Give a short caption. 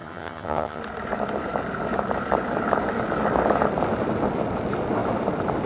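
Wind buffeting the microphone of a moving camera, mixed with the rumble of wheels rolling over brick paving stones.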